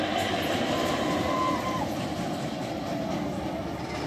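Big Thunder Mountain mine-train roller coaster running on its track, a steady train noise that eases slightly after the first two seconds.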